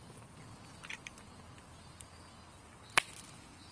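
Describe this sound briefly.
A plastic drink bottle's screw cap being twisted hard to break its seal.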